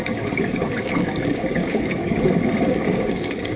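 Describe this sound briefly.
Muffled underwater sound through a GoPro's waterproof housing.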